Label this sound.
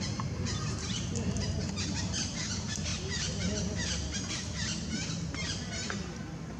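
animal calls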